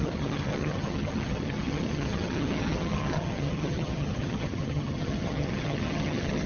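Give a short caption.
Wind buffeting the microphone of a camera riding on a moving mountain bike, mixed with the rumble of the tyres rolling over gravel: a steady, loud, low rumbling noise.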